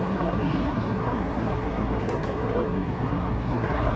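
Steady low rumble and hiss of background noise in a rail ticket office, with a faint voice briefly in the middle.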